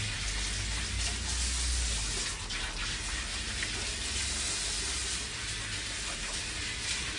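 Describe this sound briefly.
Salon shampoo-basin spray hose running steadily, water hissing onto a client's hair and into the basin as the hair is rinsed.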